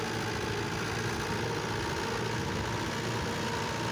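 Farm tractor's diesel engine running steadily while it slowly pulls a fully loaded trolley.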